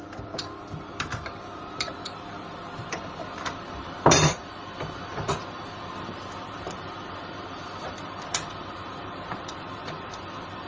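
Scattered light clicks and knocks of a rubber-covered airless hose and its metal end fitting being handled and screwed onto an airless paint sprayer's outlet, with one louder clatter about four and a half seconds in. After that, only a faint steady hum of room tone with a single click.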